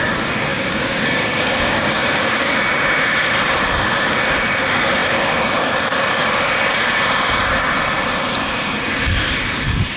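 F-4F Phantom II's twin J79 turbojets running at low power on the ground: a steady jet rush with a high whine, swelling slightly about three seconds in. A few low thumps near the end.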